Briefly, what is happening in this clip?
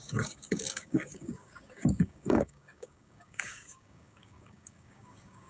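Irregular knocks, bumps and scuffs of baby monkeys moving about and handling things right at the microphone.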